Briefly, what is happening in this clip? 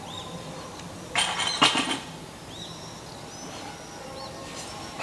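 Small birds chirping repeatedly over steady outdoor background noise.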